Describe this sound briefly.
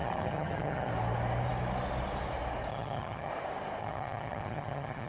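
Diesel locomotive moving away along the line: a low engine note over a steady rushing noise, slowly fading.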